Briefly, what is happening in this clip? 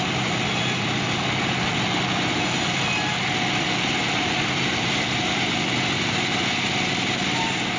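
Sawmill saw machinery running steadily while balsa logs are worked.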